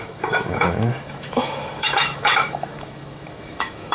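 Metal clinks and knocks from a stainless-steel container being handled: one sharp clink at the start and a quick cluster of clinks about two seconds in.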